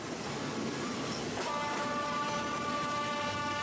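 Train running noise heard from a carriage window, then about one and a half seconds in the locomotive's horn sounds one long, steady blast of several notes together. It is a warning to road traffic at level crossings whose barriers are not working.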